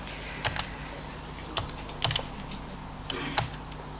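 A handful of faint, scattered laptop key clicks over quiet room tone, made while the presentation slide is being advanced.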